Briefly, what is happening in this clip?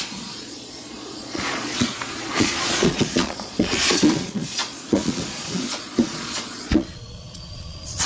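Vacuum cleaner running with a metal extension wand, sucking leaves, grit and spider webs out of a wooden storage bench. Its steady hiss is broken by frequent clicks and rattles as debris is drawn up the wand and the wand knocks against the wood.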